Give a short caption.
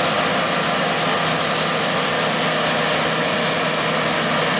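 Engines running steadily: a continuous loud mechanical hum with a few held whining tones above it.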